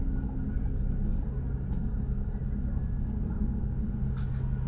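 Inside a moving diesel railbus: a steady engine drone with a low hum and the rumble of the wheels on the track.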